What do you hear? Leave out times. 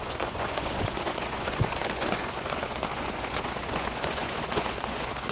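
Heavy rain falling steadily.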